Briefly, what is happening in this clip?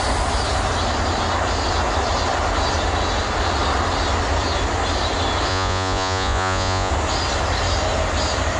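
Cicadas calling in a dense, steady chorus.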